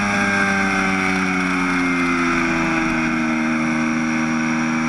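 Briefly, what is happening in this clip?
Aprilia RSV4's V4 engine running hard in fifth gear at track speed, with wind rush over the onboard camera.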